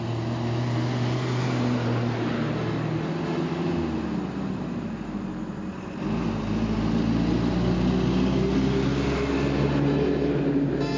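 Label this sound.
vehicle engine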